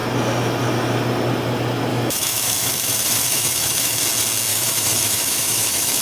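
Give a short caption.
A steady low hum.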